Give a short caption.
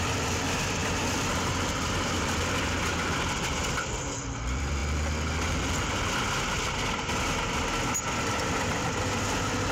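Shantui SD16E crawler bulldozer's diesel engine running steadily and loud as the dozer pushes soil and rock.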